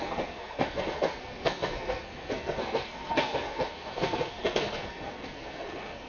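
Passenger train running on the rails, heard from aboard a coach: the wheels clatter over rail joints in quick, uneven clicks for about five seconds, then settle into a steady rumble.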